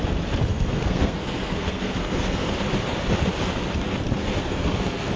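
Heavy rain driven by strong wind: a steady, dense rush with a heavy low rumble under it.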